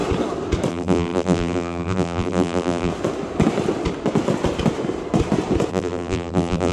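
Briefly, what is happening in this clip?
Fireworks display: a dense barrage of aerial shells bursting.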